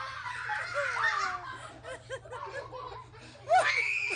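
People laughing hard: a quick run of short "ha-ha" laughs, then a loud high squeal near the end.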